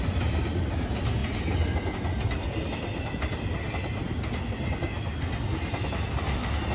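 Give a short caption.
Intermodal freight cars of a Florida East Coast Railway train rolling past close by: a loud, steady rumble of steel wheels on rail, with faint high-pitched squeals from the wheels.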